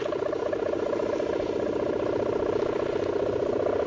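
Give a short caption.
Sendaren, the Javanese kite hummer, on a large flying kite: a bow strung with a tuned plastic mika ribbon vibrating in the wind. It gives a loud, steady buzzing drone, the 'gerr' sound, with a fast rattle running through it.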